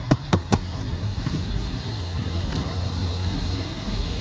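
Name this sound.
dough slapping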